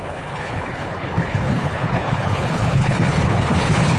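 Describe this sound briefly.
Intercity passenger train, headed by an EP07 electric and a class 754 diesel locomotive, passing at speed.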